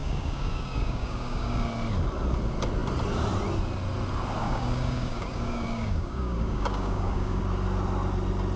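BMW K1600B's 1,649 cc inline-six engine running under way, its pitch stepping up and down several times as it changes gear, and dropping about six seconds in. Steady wind and road noise lies under it, with two faint clicks.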